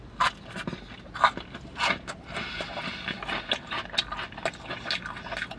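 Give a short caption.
Crunching and chewing of a chicken sandwich with lime hot Cheetos added for crunch, eaten close to the microphone, with many irregular crisp crackles.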